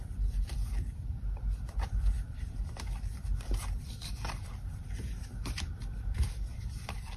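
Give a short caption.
Tarot cards being flipped through by hand, one card sliding off the stack after another: faint, irregular soft clicks and rustles of card stock, over a low steady room hum.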